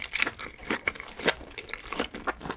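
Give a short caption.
Close-miked eating of smoked sausages dipped in melted cheese sauce.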